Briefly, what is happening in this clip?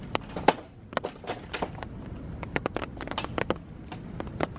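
Tarp poles being handled and set down on a wet wooden deck: a scatter of sharp clacks and knocks, with footsteps on the boards, over a steady outdoor hiss.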